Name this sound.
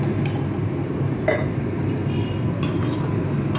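cookware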